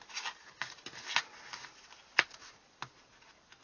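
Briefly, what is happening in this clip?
Hands handling a small fabric-covered card cushion piece: scattered light clicks, taps and rustles.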